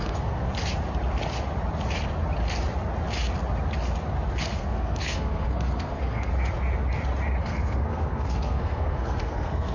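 Footsteps of someone walking on a woodland path in soft barefoot sheepskin boots, with a light crunch about twice a second over a low steady rumble.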